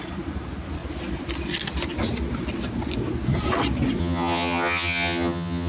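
Abrasive paper wrapped round a wooden dowel rubbed back and forth against the inside curve of a spoon-carving gouge's steel blade, sharpening it: a scratchy hiss on each stroke, faint at first and louder from about one and a half seconds in, with one sharp tick near the end.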